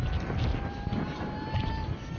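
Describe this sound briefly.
Wind buffeting an outdoor camera microphone.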